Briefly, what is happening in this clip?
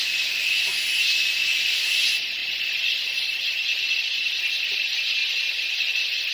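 Rainforest ambience.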